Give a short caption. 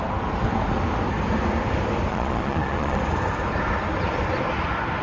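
Wind rumbling on the microphone over a steady outdoor background hum.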